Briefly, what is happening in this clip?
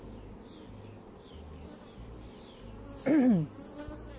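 Disturbed honeybees buzzing around an opened hive. Single bees fly close past the microphone.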